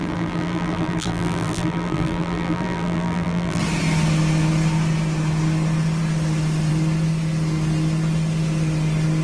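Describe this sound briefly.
An old Detroit Diesel two-stroke engine powering a sawmill runs steadily.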